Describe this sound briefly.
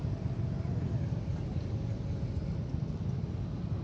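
Road traffic.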